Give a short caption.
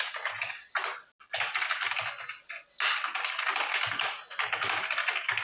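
Computer keyboard typing, faint, in quick runs of keystrokes broken by short pauses.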